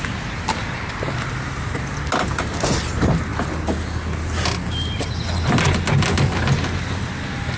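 The tilting hood of a Freightliner Cascadia semi truck being pulled forward and swung open: a few knocks and clunks, loudest in a cluster about five and a half seconds in, over a steady low hum.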